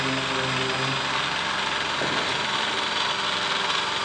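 Handheld electric sheet-metal shear running steadily as it cuts through a thin aluminium sheet.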